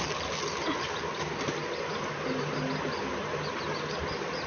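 A young chick peeping faintly and steadily, short high peeps about three a second, starting about a second in.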